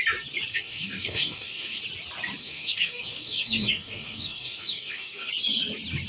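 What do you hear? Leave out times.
A flock of month-old chickens peeping and clucking, many high chirps overlapping without a break.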